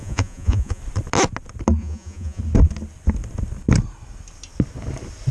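Handling noises from a smallmouth bass held by the lip at the gunwale of an aluminum boat: several sharp knocks and taps, with a short splash-like burst about one and a half seconds in.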